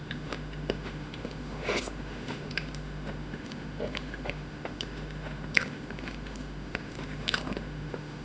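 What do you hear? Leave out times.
Close-up chewing and biting of a chicken drumstick.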